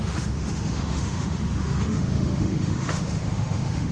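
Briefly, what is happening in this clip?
Steady low rumble of wind on the microphone, with scattered crackles of dry leaves underfoot.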